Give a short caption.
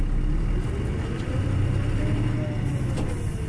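Hino Blue Ribbon City Hybrid city bus with a diesel-electric hybrid drivetrain, heard from inside the cabin as it pulls away and accelerates.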